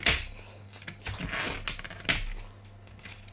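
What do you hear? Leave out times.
Gauge needles being worked off their spindles on a GM instrument cluster.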